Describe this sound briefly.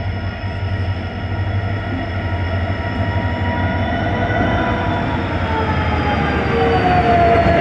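Diesel locomotives at the head of a goods train running by on the next track: a steady engine drone with a high whine over it, growing louder as they approach.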